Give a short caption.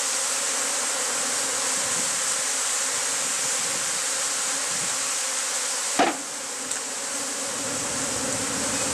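Thousands of honey bees flying around an opened colony, a dense continuous buzzing.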